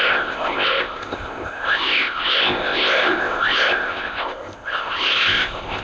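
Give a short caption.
Hobao Hyper 1/8-scale RC buggy's motor whining, rising and falling in pitch over and over as it accelerates and backs off, with a rasping hiss from its tyres on wet, gritty tarmac.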